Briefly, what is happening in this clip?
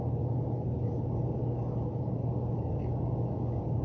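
Steady low hum and rumble of background noise, strongest in the low bass, with no change throughout.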